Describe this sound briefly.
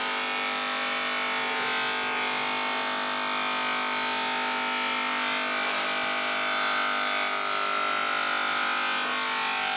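Corded electric hair clippers buzzing steadily as they run through hair, with a few faint ticks.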